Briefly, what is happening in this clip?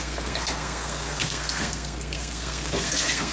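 Water spraying from a handheld hose nozzle onto a German Shepherd's wet, lathered coat in a bathing tub as the dog is rinsed: a steady hiss with splashing. Now and then sharp knocks stand out.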